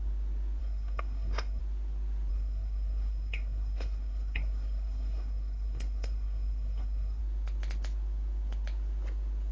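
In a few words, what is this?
radiation meter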